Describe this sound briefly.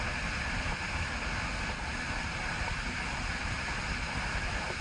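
Train wheels rolling on the rails at speed: a steady rushing noise with a thin, steady high whine over it.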